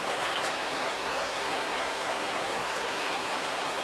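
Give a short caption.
Steady rushing outdoor background noise.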